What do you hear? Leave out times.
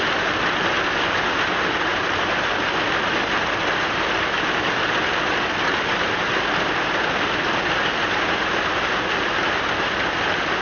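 Rain falling steadily: an even, unbroken hiss that neither swells nor fades.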